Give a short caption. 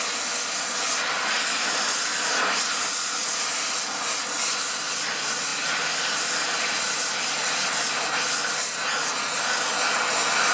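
Oxy-fuel cutting torch flame hissing steadily as it heats the twisted steel of a tractor's front-end loader arm so it can be bent straight.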